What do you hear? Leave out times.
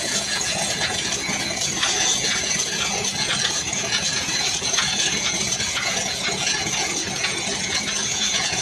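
Wood lathe spinning a long wooden spindle while a hand-held chisel cuts along it: a steady scraping with a constant fine rattle from the machine.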